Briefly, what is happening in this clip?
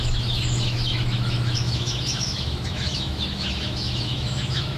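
House sparrows chirping continuously, many short overlapping chirps, over a steady low hum.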